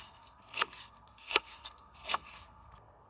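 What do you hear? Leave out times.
Kitchen knife cutting whole peeled onions on a wooden cutting board.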